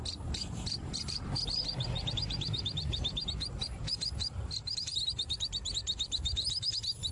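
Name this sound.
nestling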